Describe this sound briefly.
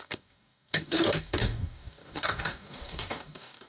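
Handling noise from a phone being carried while its holder moves out past hanging clothes.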